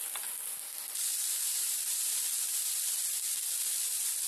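Diced onion sizzling in a little oil in a frying pan, sautéing until it turns translucent, with a spatula clicking and scraping against the pan in the first second. About a second in, the sizzle becomes a steadier, louder hiss.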